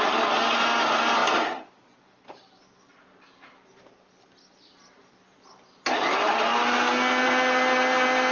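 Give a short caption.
Light clicks and knocks of soaked chana dal being loaded into a steel mixer-grinder jar.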